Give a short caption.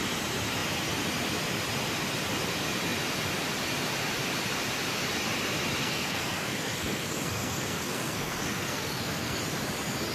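Locomotive centrifugal dust collector (CDC) drain cock blowing down.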